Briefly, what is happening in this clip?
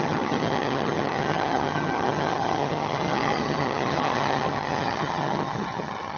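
Passenger coaches of a Duronto Express rushing past a platform at speed, wheels clattering over the rail joints in a steady roar.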